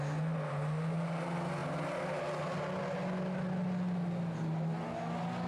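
Several small hatchback race cars running hard together as a pack goes past, engines revving with notes that rise and fall over a steady drone.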